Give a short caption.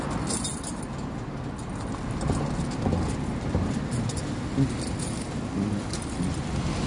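Low, uneven rumble of a motorcycle on the move, with light jingling clicks now and then.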